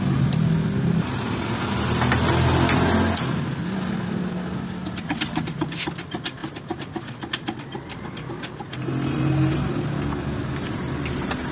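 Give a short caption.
Metal clicks and clinks of an Allen key and steel press-jig parts being handled over a low steady rumble.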